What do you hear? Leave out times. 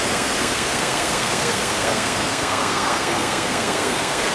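Steady rushing of a large indoor waterfall, with faint voices of other people in the background.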